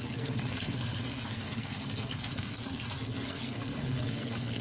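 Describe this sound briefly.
Steady running water trickling and pouring.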